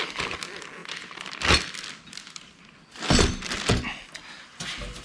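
Clear plastic zip-top bag crinkling and rustling as it is handled and sealed, with a single sharp knock a little under one and a half seconds in.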